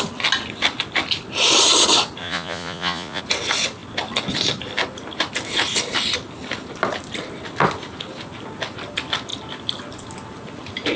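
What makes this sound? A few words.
eating noodles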